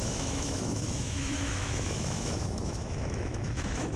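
Heavy, steady wind buffeting on the microphone of a camera mounted on a jet boat running at speed, with a faint engine tone underneath early on.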